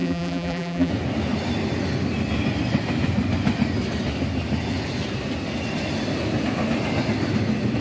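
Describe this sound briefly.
Double-stack container train's well cars rolling past close by: a loud, steady rumble and clatter of steel wheels on the rails, with a faint wheel squeal now and then.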